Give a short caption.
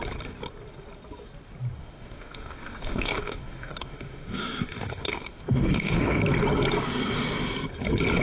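Scuba regulator exhaust.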